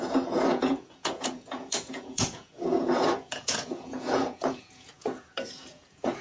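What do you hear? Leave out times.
Wooden spatula stirring a thick pork curry in a nonstick pan: a run of separate scrapes and light knocks of wood against the pan, with short pauses between strokes.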